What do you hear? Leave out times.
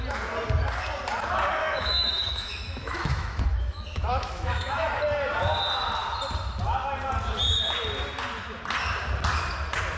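Indoor volleyball play in a reverberant sports hall: players calling out to each other, the ball being struck and bouncing on the floor, and several short, high squeaks.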